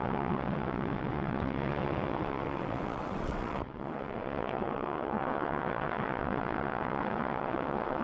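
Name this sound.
stream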